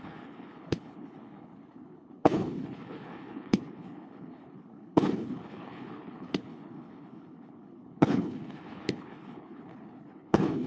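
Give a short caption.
A 100-shot, 1.5-inch consumer firework cake firing.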